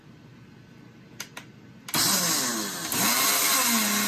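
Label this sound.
blender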